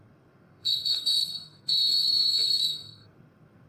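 Two loud, high-pitched whistle blasts in quick succession, the second a little longer than the first.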